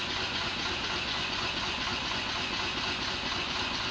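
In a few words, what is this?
model steam engine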